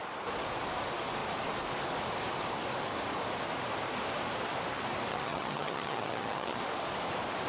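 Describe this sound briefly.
Rushing water of a mountain creek, a loud, steady rush.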